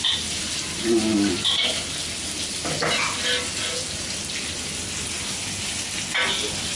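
Vegetables and glass noodles sizzling in a wok over a gas flame, with a metal ladle scraping and clinking against the wok now and then as they are stirred.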